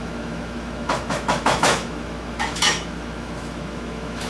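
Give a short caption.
A utensil clinking and scraping against a pot on the stove.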